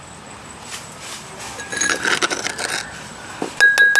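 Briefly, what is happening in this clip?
Metal spoon clinking against ceramic bowls.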